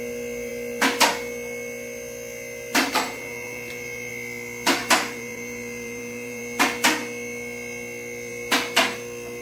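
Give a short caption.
Two-post car lift's electric hydraulic pump motor running steadily as it raises a vehicle.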